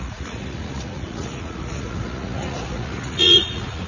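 Street traffic rumbling steadily, with one short, loud vehicle horn beep near the end.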